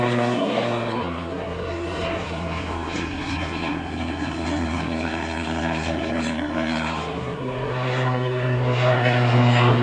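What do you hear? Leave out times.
Single-engine piston propeller aircraft flying low overhead: a loud steady engine and propeller drone whose pitch changes suddenly a few times as one plane gives way to the next.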